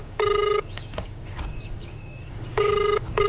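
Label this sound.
telephone ring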